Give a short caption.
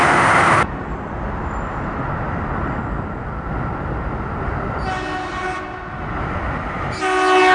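Light-rail train sounding its horn in several blasts as it approaches a grade crossing, over the noise of the train on the rails.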